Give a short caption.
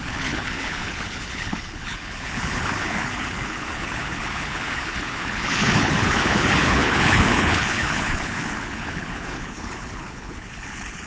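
Small waves breaking and washing up a sandy beach.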